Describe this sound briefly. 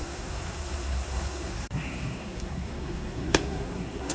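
Bopis sizzling on a hot cast-iron sizzling plate: a steady hiss with a few sharp pops and crackles.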